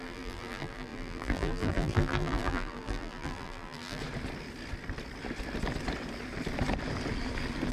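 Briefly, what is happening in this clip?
Transition Sentinel 29er full-suspension mountain bike ridden along a dirt trail: steady tyre rumble over the ground with frequent knocks and rattles from the bike, getting louder and softer as the terrain changes.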